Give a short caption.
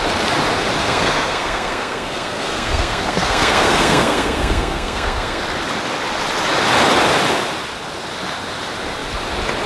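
Calm ocean surf breaking and washing onto a sandy beach.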